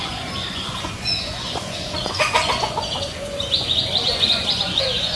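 Small birds chirping in quick runs of short high notes, thickest about three and a half seconds in, with a chicken clucking low underneath near the end.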